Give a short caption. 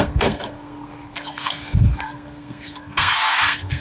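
Plastic clicks, knocks and short scrapes from hands working on an opened Epson L-series ink tank printer's mechanism.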